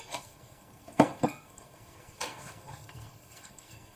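A cooking utensil knocking against a frying pan of chicken pieces a few times, with the loudest knock a little over a second in.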